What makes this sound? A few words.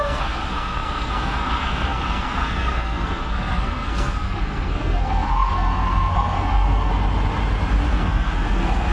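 ambulance siren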